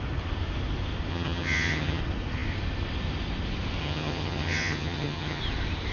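A bird calling twice, about three seconds apart, with a few faint higher chirps near the end, over a steady rumble of wind and sea.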